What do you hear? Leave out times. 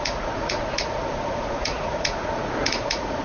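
Victoreen CD V-700 civil defense Geiger counter clicking through an added speaker.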